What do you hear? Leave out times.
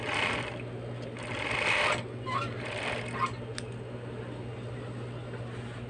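Industrial sewing machine stitching jersey fabric.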